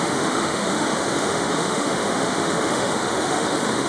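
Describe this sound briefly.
Flooded river rapids: a steady rush of whitewater pouring over rocks, the river swollen by heavy rainfall.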